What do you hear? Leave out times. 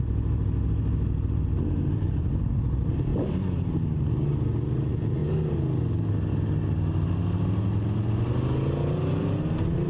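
Aprilia Tuono V4 1100 RR's 65-degree V4 engine through its stock exhaust, heard from the rider's seat. A brief rev blip comes early.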